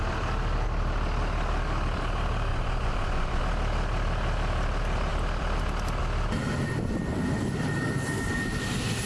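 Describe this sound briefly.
Jet flight-line noise around F-16 fighters.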